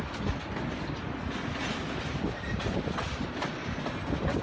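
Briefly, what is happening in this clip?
Double-stack container train rolling past, the wheels of its well cars clicking and clacking over the rail joints over a steady low rumble.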